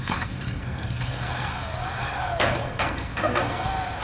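Sheet-metal carport trim being handled and fitted, giving scattered sharp knocks and clanks, the loudest about halfway through.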